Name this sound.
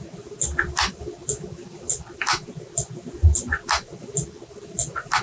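computer mouse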